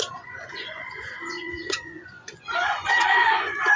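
A rooster crows in the background, one long call in the last second and a half. At the very start there is a sharp crunch of a bite into raw cucumber.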